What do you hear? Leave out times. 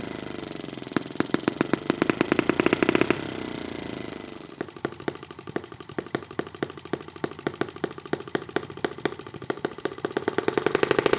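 2.6cc single-cylinder four-stroke model gasoline engine running through a small stainless steel muffler, a rapid string of exhaust pops.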